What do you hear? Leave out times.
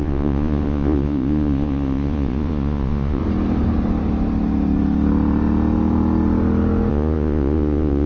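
CFMoto 450SR parallel-twin engine running under way.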